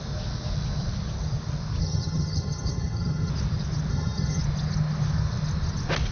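An 8-iron striking a golf ball out of the rough: one sharp crack of club on ball near the end, over a steady low wind rumble on the microphone and faint insect chirping.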